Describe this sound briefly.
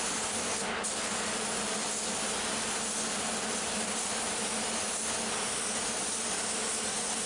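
Compressed-air paint spray gun hissing steadily as it sprays, over a steady low hum.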